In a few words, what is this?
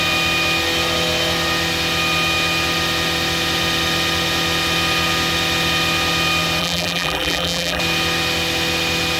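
car engine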